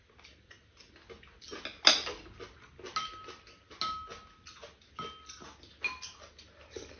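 Metal spoon and chopsticks clinking and scraping against ceramic bowls while two people eat, with chewing and lip-smacking between. There is a sharp clack about two seconds in, then several short ringing clinks.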